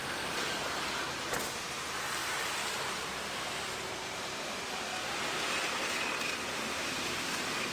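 Steady street traffic noise from passing cars and motorbikes, with a single short knock about one and a half seconds in.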